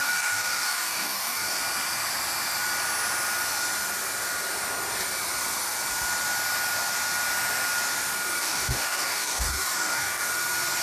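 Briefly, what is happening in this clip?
Dyson cordless stick vacuum running steadily with its motorized brush head on a shag rug: a continuous rush of air with a steady high-pitched motor whine over it.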